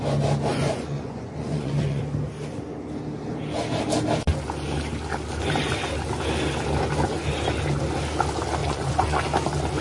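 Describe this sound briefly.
A pot of stew in broth being stirred with a metal slotted spoon in an aluminium pot: liquid sloshing and simmering.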